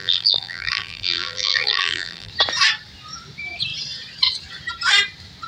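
A flock of helmeted guinea fowl calling: many short chirps and cries overlapping at irregular intervals.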